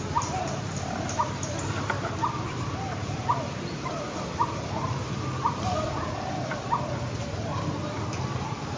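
An animal's short call repeating about once a second, with wavering lower calls in between, over a steady outdoor background.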